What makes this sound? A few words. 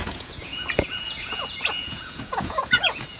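poultry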